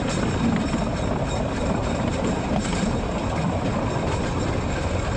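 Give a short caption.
Alishan Forest Railway train running along its narrow-gauge track: a steady rumble of wheels and running gear with no clear beat.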